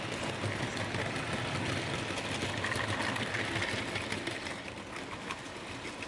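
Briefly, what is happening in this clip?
Model railway fish train of white insulated vans running past at speed, its wheels and running gear clattering steadily on the track.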